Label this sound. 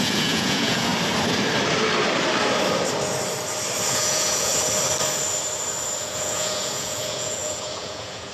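passenger train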